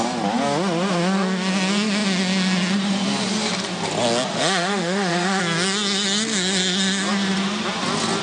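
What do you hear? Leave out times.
Several 125cc two-stroke motocross bikes racing. Their engines rev up and drop back again and again as riders accelerate out of turns and shift through the gears, over a steady drone from other bikes elsewhere on the track.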